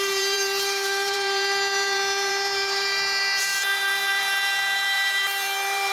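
Makita cordless compact router running at a steady high whine as its bearing-guided bit trims along the edge of a laminated plywood strip.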